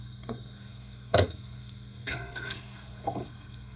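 Cookware knocks and clinks as a cast-iron frying pan and its glass lid are handled. There are four separate knocks, the loudest about a third of the way in, over a steady low hum.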